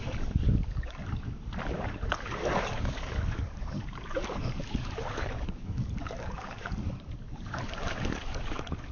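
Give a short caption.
Wind buffeting the microphone beside open water.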